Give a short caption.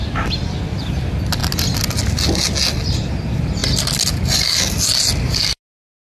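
A dry leaf crackling and rustling in short bursts as cats swat and grab at it, over steady outdoor background noise. After a brief dropout, a louder steady rumble of background noise takes over.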